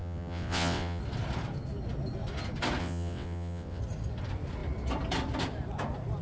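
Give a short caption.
Low steady rumble of an idling truck engine under crowd voices, broken by a few sharp metallic knocks.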